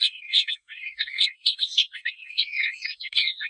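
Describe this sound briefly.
Crested partridge (Rollulus rouloul) calling.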